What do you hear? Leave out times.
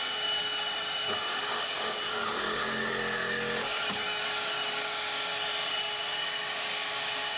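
DeWalt cordless vacuum running steadily with a hose, sucking up fiberglass dust, a constant rushing hum with a steady whine.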